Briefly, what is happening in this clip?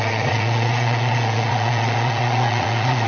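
Electric coffee grinder grinding coffee beans at setting four.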